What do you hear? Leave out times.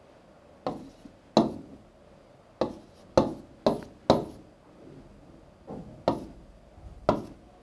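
A pen tapping and knocking on a writing board as figures are written out, in irregular clusters of sharp taps with short pauses between.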